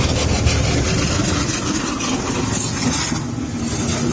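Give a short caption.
A long procession of motorcycles riding past, their engines running continuously as one bike follows another.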